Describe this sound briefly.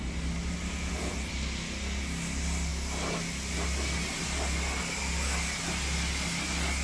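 Pressure washer jet spraying water onto a car's body panels, a steady hiss of spray, with the washer's motor running underneath. This is the rinse that clears shampoo foam off the paint.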